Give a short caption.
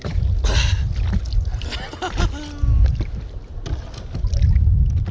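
A fish being netted and lifted into an inflatable boat: water splashing, the landing net and gear knocking against the boat, over a low rumble.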